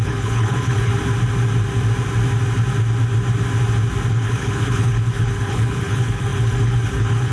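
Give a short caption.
Loud, steady cockpit noise of an Aero L-29 Delfín jet trainer climbing out after take-off: its Motorlet M-701 turbojet and rushing air, under a strong, even low hum.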